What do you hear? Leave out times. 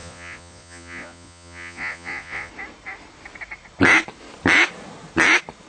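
Duck call blown in a run of short quacks.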